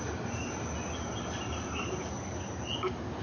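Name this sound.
insect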